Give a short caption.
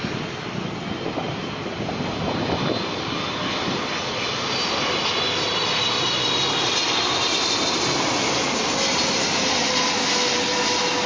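Boeing 777-300ER's GE90-115B turbofans on low final approach.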